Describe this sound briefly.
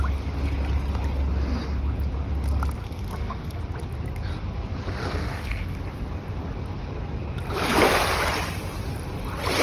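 Small waves lapping and washing onto a sandy shore.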